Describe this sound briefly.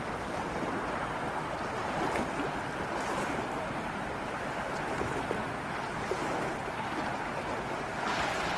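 Wind buffeting the microphone over lake water splashing and lapping.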